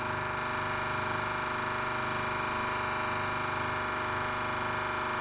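The pressure chamber's pump runs steadily, raising the chamber pressure, with a constant hum of several steady tones.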